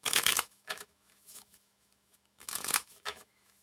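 A deck of Spanish playing cards being shuffled by hand in a few short bursts: the longest about half a second in, another near three seconds, with quiet gaps between.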